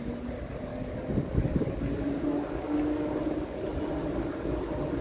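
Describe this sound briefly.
Škoda ForCity Smart Artic tram and cars passing on a street: a steady low rumble of wheels and traffic, with wind buffeting the microphone.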